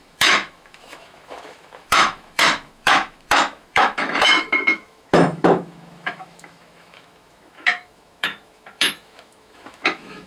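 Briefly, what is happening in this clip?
A hand hammer striking cold steel: a steel block held in a blacksmith's clamp on an anvil.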